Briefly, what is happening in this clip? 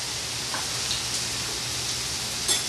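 Food sizzling steadily in a frying pan.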